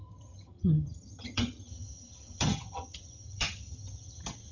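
Pressure cooker being closed and set on the stove: a few sharp metallic knocks and clicks about a second apart, the loudest a little past halfway, with a steady high-pitched tone and hiss from about two seconds in.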